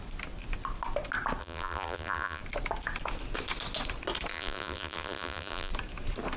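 Typing on a retro typewriter-style keyboard with round keycaps: a fast, uneven run of light key clicks.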